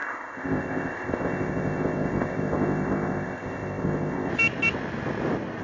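Riding noise from a Honda XR125 trail bike on the move, a steady rush of wind and engine that grows louder about half a second in. A horn gives two quick beeps about four and a half seconds in.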